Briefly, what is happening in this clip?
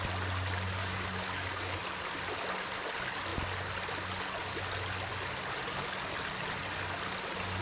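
Shallow rocky woodland stream running and trickling over stones, a steady rush of water. Under it is a low steady hum that drops out now and then.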